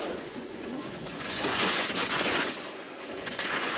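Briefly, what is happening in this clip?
Skis carving down groomed, packed snow.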